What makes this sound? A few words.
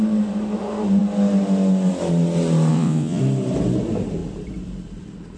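vehicle engine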